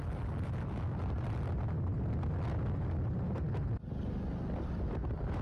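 Loud wind buffeting on the microphone over the low rumble of a moving vehicle at road speed. The sound drops out briefly about three and a half seconds in, then resumes.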